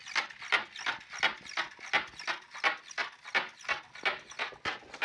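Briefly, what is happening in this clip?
Homemade insect robot walking on two servo motors.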